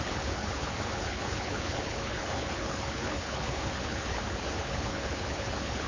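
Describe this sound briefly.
Steady loud roar of a military transport aircraft in flight, heard inside its cargo hold: an even rush over a deep rumble, with a steady whine held on one pitch.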